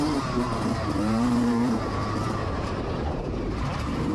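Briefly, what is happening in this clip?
Yamaha YZ125X two-stroke dirt bike engine under hard riding, its revs climbing and dropping again and again as the throttle is worked.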